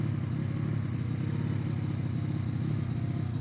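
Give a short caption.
Yamaha Vega ZR's single-cylinder four-stroke engine, fitted with a Mio cylinder at 200cc, running loudly through an open racing exhaust.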